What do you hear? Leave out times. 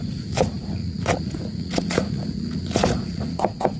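Kitchen knife chopping spring onions and shallots on a plastic cutting board.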